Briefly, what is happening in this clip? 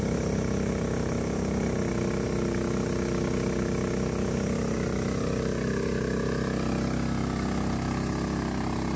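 Lawn tractor's small engine running under load in deep mud, its pitch rising and falling several times as the throttle is worked.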